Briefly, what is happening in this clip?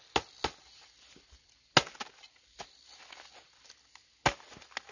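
Kitchen knife chopping food on a cutting board.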